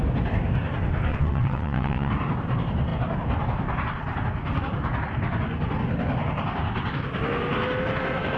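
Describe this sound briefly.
A steam train running, with steady rumble and rail clatter.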